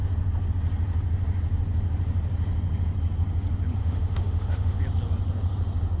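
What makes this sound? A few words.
engine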